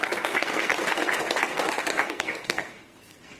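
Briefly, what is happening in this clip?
An audience applauding.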